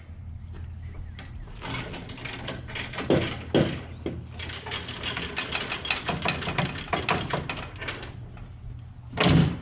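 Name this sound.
diesel engine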